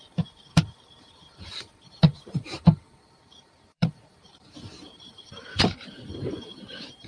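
About eight irregular knocks and clicks a fraction of a second to a second or so apart, with soft rustling between them from about halfway on.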